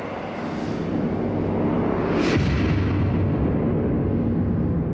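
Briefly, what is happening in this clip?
Dark industrial noise drone played live: a loud rumbling low hum under a dense wash of noise.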